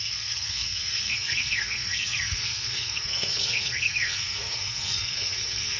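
Steady high-pitched insect drone with a few quick bird chirps scattered through the middle: a dry-forest daytime background.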